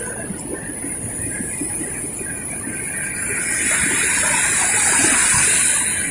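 Small waves breaking and washing up on a sandy shore, swelling about halfway through, with one short high chirp near the end.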